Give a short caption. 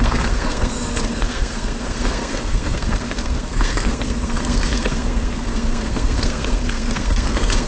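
2023 Ibis Ripmo AF mountain bike on Maxxis Assegai tyres descending a dirt trail, heard from the rider's GoPro: a steady rumble of tyres on dirt and wind buffeting the microphone, with frequent knocks and rattles as the bike goes over bumps.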